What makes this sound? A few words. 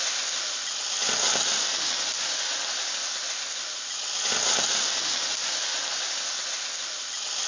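frying food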